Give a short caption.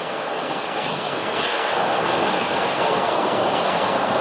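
CFM56 turbofan engines of taxiing Boeing 737-800 airliners running.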